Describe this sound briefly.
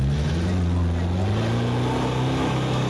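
Toyota Fortuner SUV's engine revving hard under load as it climbs loose sand with its wheels spinning.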